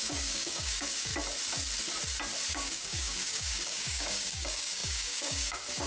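A wooden spatula scrapes and taps a non-stick frying pan in repeated strokes, about twice a second, stirring a masala of onion, tomato and spices. The masala sizzles steadily in the oil while the tomato cooks down.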